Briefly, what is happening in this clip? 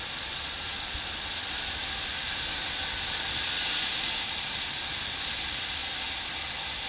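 Airflow of a paraglider in flight rushing over the action camera's microphone.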